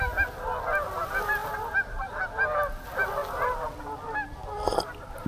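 A flock of geese honking, many calls overlapping, thinning out about four and a half seconds in. A couple of light knocks near the end.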